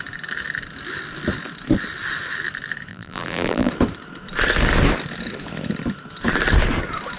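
Spinning reel's gears and drag ticking under the strain of a hooked large lake trout, with some rustling and knocks as the rod and jacket are handled.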